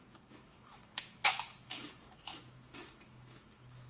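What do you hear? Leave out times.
Close-up eating sounds: a man chewing and smacking mouthfuls of dhido and chicken curry eaten by hand, with wet squishes and short sharp mouth noises coming irregularly.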